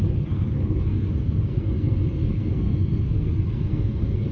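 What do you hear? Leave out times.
Steady, unchanging low rumble of an airliner's cabin noise in flight, engines and rushing air, with faint steady higher tones over it.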